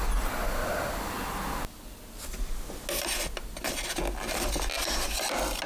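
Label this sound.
remote control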